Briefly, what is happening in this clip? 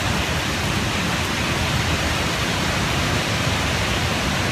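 Steady, even hiss of water, with no buzzing or other distinct sound standing out.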